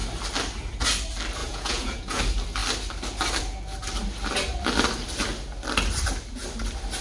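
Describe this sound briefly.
A taekwondo uniform snapping and rustling and bare feet stepping and sliding on foam mats during a solo taekwondo form, as a string of short, sharp sounds with a few louder snaps.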